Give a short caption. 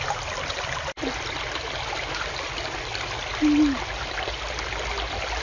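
Shallow stream running and trickling over rocks, a steady watery hiss.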